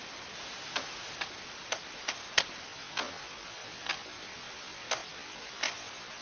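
Katana cutting practice at a standing target: about a dozen sharp clicks and thwacks, irregularly spaced, some coming in quick pairs. The one near the end is slightly longer.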